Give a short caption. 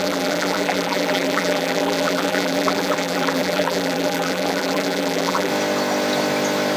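Aquarium filter running: a steady hum with water trickling and fine bubbly crackles.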